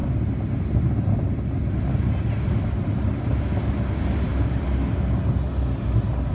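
Steady low drone of a Twin Otter's turboprop engines and propellers, heard inside the cabin during the landing on the beach.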